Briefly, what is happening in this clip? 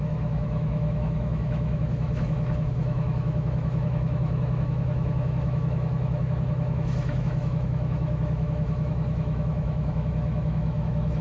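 Bus engine running as the bus drives, heard from inside the passenger saloon as a steady low drone.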